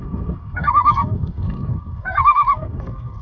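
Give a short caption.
Common loon calling.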